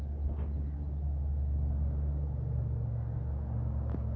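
A 2014 Harley-Davidson Dyna Street Bob's V-twin engine idling with a steady, deep rumble through a Basanni Road Rage 2-into-1 chrome exhaust, swelling slightly partway through. A brief scuff is heard near the end.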